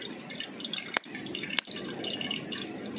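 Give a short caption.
Running, splashing water as a steady rushing hiss that changes level and character abruptly several times.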